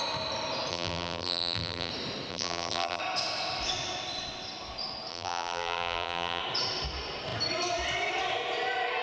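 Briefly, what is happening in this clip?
Basketball bouncing as it is dribbled on a sports-hall court, mixed with players' shouted calls, echoing in a large hall.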